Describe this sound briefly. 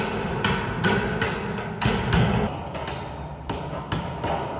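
Hammer blows on a sheet-metal gutter, knocking down the cut tabs around a downspout hole.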